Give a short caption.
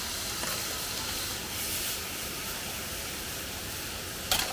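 Waterfall up close: a loud, steady rush of falling water.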